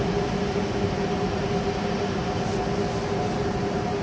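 SBB Re 460 electric locomotive running at the platform: a steady electric hum with two steady tones over a low rumble.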